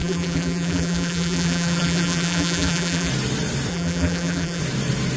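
Steady mechanical hum over an even hiss from a powered-up Walter Helitronic Mini Power CNC tool and cutter grinder, getting slightly louder around the middle.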